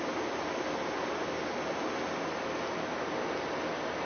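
A steady, even hiss of room background noise, unchanged throughout, with no distinct events.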